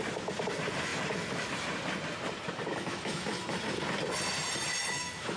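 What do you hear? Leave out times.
Freight train cars, covered hoppers and tank cars, rolling past close by, their wheels clattering over the rail joints.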